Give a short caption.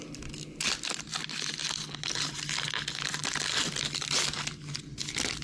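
A trading-card pack's wrapper being torn open and crinkled by hand.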